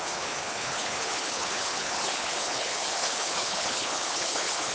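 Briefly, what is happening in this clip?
Strong wind blowing through a bamboo grove: a steady, dense hiss of rustling bamboo leaves that swells and eases slightly.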